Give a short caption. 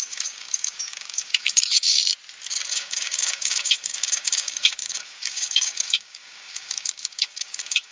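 Small metal parts clinking and rattling in quick, irregular clicks as cam bearing caps and their nuts are handled and set onto the studs of a BMW M54 cylinder head.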